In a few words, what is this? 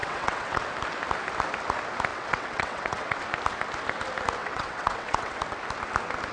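applause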